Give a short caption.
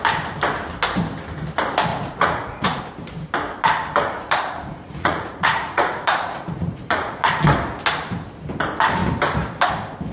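A long table tennis rally.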